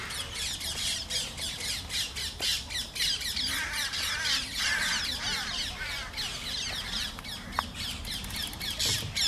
Gladstone Park, Dollis Hill House - bicycle ride, parakeets vs crows, tennis courts
England, United Kingdom, 20 November 2021